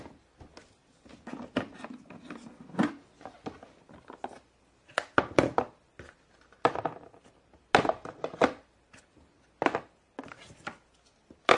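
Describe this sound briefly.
Plastic play dough molds and tools being packed into a plastic carry case: an irregular run of clicks, knocks and rattles.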